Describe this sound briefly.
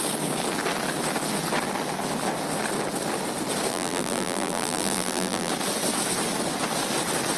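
A small motorboat under way on a river, its motor running steadily under a loud, even rush of wind on the microphone.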